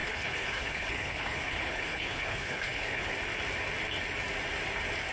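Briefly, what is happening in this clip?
Steady rain falling, with scattered drips ticking.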